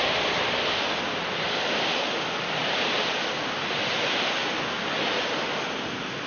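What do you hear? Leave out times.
Passenger coaches of a PKP Intercity train rolling past close by.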